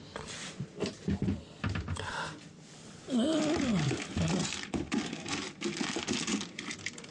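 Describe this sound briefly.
Dry dog food pellets rattling and clinking in a stainless steel bowl as it is handled and tilted, in irregular bursts of small clicks.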